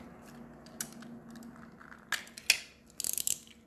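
Adhesive tape being applied by hand to card stock: a quiet first couple of seconds, then a few sharp clicks and short crisp rasps, the sharpest click a little before three seconds in.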